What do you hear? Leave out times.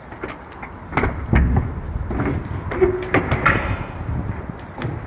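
Rear double doors of an enclosed box trailer being unlatched and opened: a run of metal clicks and clacks from the latch handle and lock bar.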